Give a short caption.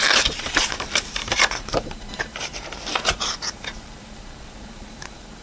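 Pages of a paper CD booklet being turned by hand.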